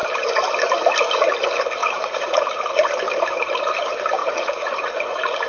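Homedics white noise sound machine playing its recorded brook sound through its small speaker: steady trickling, flowing water, with birds chirping faintly in the background.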